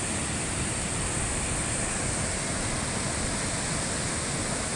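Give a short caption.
Waterfall pouring over a rock ledge into a pool: a steady rush of falling water.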